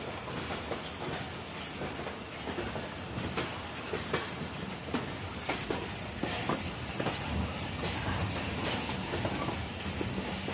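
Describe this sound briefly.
Passenger train rolling over rail joints and points, heard at an open coach window, as it gathers speed leaving the station: a steady rumble with many sharp wheel clicks and knocks.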